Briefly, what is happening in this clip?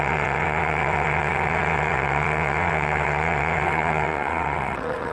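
Diesel engines of two Al-Ghazi tractors hitched in tandem, running at a steady speed while pulling a loaded sugarcane trolley.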